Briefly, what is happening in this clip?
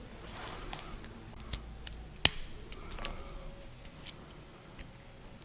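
Irregular small plastic clicks and snaps from a wiring connector on a C8 Corvette front shock's damper lead, worked by hand while trying to release its terminal pins.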